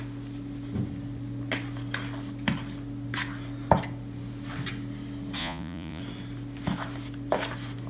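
Scattered light knocks and scrapes of hands and a plastic mixing bowl on a wooden table as soft dough is tipped out onto spread flour, over a steady low hum.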